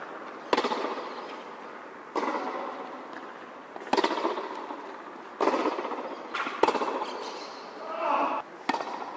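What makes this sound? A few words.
tennis ball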